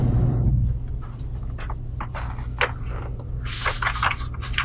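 Low steady hum of a small room with scattered light clicks, knocks and rustles of people moving about and handling objects, a brief cluster of them about four seconds in.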